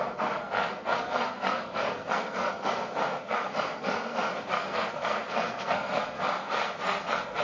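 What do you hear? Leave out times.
Two 0-4-0 industrial steam tank locomotives working hard, hauling a loaded mineral train up a steep 1 in 19 gradient: rapid, even exhaust beats with steam hiss.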